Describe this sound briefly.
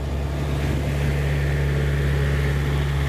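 Car engine running as it drives up a narrow hill road.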